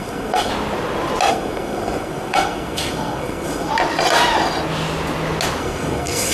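Steel spoon clinking against a ceramic plate, about six sharp knocks spaced a second or so apart, as it scrapes the flesh out of steamed drumstick (moringa) pods.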